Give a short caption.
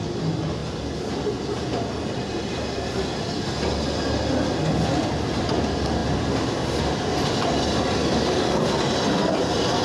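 BR Standard Class 5 steam locomotive No. 73082 'Camelot', running tender first, and its train of coaches rolling past along the platform. The sound grows louder as the train nears, with sharp clicks from the wheels as the engine goes by.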